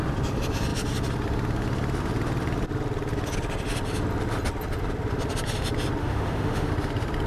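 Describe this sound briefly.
Motorcycle being ridden.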